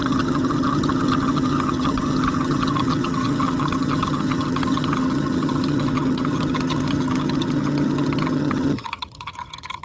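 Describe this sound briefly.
De'Longhi Dedica EC685 espresso machine's vibratory pump buzzing steadily as it pulls a double shot.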